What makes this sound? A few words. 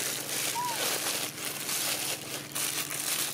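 rustling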